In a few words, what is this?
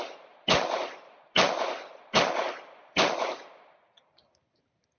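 pistol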